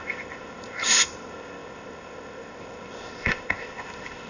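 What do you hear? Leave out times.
Crown cap being prised off a glass beer bottle with a stainless steel bottle opener.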